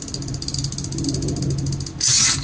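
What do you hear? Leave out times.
Hobby servos folding a 3D-printed shoulder-mounted arm down to rest.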